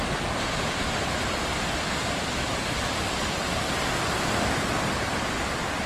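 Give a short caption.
Small surf breaking and washing up a flat sandy beach: a steady rush of water that swells a little now and then.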